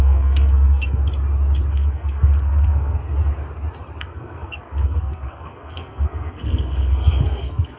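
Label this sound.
nuthatch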